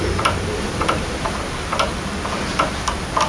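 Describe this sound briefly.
Buttons on a Generac transfer switch's exercise timer pressed repeatedly with a pen tip: a run of light, irregularly spaced clicks as the exercise start time is stepped forward.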